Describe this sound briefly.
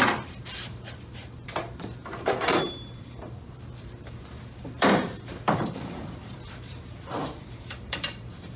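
Irregular metal clunks, taps and clatter from work on the aluminium case of a Nissan JF011E CVT transmission as its cover bolts are taken out.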